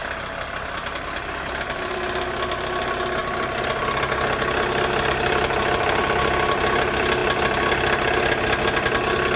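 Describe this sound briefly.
Toyota Estima's 2.4-litre 2AZ-FE four-cylinder engine idling, with a steady mechanical noise carrying several high steady tones. The noise is the sign of a failing balance shaft.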